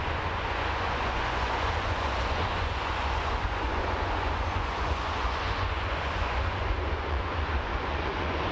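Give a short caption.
Jet engines of airliners on the taxiway and runway.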